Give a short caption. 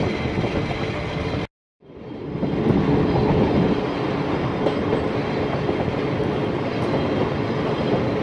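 Little Yellow Train's metre-gauge electric carriages running, heard from an open window: a steady running noise of wheels on the track.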